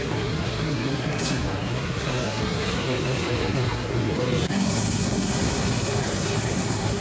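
Steady low rumble of running vehicle engines, growing slightly louder with a hiss about four and a half seconds in.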